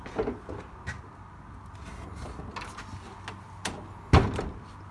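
Knocks and rattles from a wheeled shop cart carrying a DeWalt benchtop planer as it is pushed into its spot, with one loud thump about four seconds in.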